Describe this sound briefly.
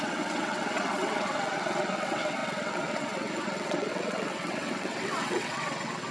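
Outdoor background noise with faint voices.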